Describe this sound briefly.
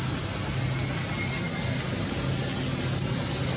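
A steady low mechanical hum over a background of noise, holding even throughout.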